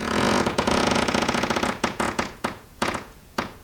Sound effects > Objects / House appliances
Creaking Floorboards 13 Long Slow
Floorboards creaking, hopefully for use in games, videos, pack of 18.